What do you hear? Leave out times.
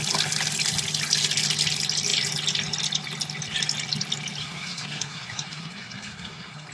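A few faint clicks and knocks.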